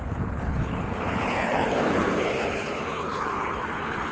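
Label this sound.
engine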